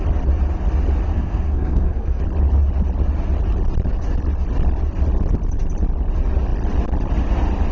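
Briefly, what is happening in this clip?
Steady low rumble of a vehicle driving at highway speed, heard from inside the cab, with road and wind noise.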